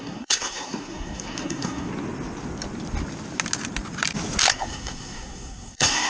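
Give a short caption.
Shotgun shots at flying ducks.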